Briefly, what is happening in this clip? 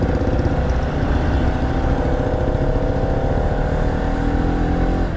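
Hero Karizma XMR 210's single-cylinder, liquid-cooled 210cc engine running under way, over a heavy rush of wind and road noise. The engine note drops out and returns several times, and it rises in pitch as the bike accelerates late on.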